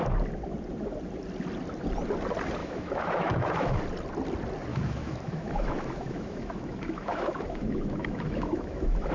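Muffled underwater water ambience, with several soft swishing surges as water is stirred by darting fish.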